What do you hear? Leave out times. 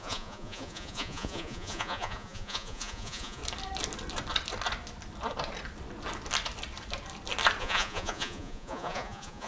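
Spatula pressing and scraping a thick mango-and-yogurt mixture through a stainless steel mesh strainer: faint, irregular scraping strokes.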